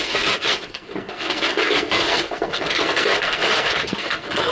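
Parcel wrapping crinkling and tearing as a small package is unwrapped by hand, in quick irregular rustles.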